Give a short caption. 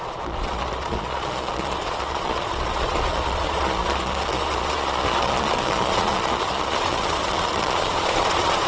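Heavy rain pounding on a car's windshield and roof, heard from inside the cabin, over the low steady drone of the car's engine and tyres on the wet road.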